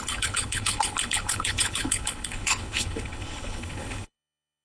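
Metal fork beating raw eggs in a glass bowl: quick, even clicks of the fork against the glass, about seven a second, stopping about three seconds in.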